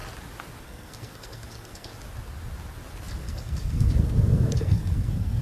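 Wind buffeting the microphone: a low, noisy rumble that builds about halfway through and is loudest near the end.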